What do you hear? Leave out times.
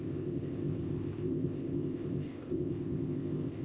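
An ATV engine running close by, its pitch and level shifting repeatedly as the throttle is worked.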